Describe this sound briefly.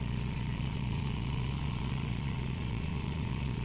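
An engine idling steadily: a loud, even, low hum that holds the same pitch and level throughout.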